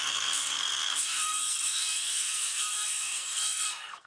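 Cordless circular saw running at full speed and cutting through the armored hide and backbone of a plecostomus, with a steady high whine under load. Near the end the trigger is released and the motor winds down to a stop.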